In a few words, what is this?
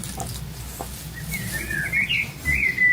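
bird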